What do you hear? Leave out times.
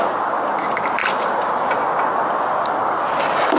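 Handling noise from a Jeep Wrangler's tail-light wiring harness being pulled out through the empty tail-light opening: scattered clicks.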